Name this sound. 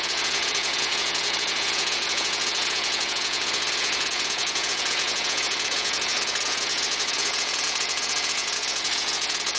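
ATV engine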